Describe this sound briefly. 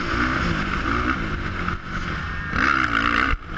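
Motocross dirt bike engine revving hard and falling off again and again as the rider accelerates, shifts and brakes around the track, heard close up from on board.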